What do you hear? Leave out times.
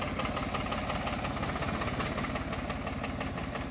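A vehicle's engine running steadily while it drives along.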